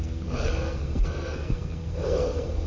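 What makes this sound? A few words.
breathing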